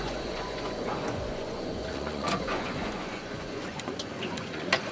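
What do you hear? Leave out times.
Sea water sloshing and trickling against the hull of a small fishing boat, with a few short sharp knocks or splashes.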